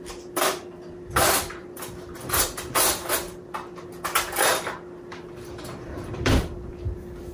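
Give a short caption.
Kitchen utensil drawer being rummaged through: a string of separate metal clatters and knocks as utensils are shifted.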